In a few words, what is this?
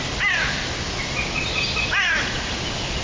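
bird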